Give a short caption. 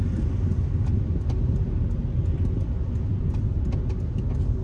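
Steady low rumble of a car travelling on a highway.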